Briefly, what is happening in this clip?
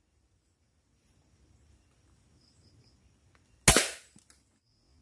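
An air rifle shot.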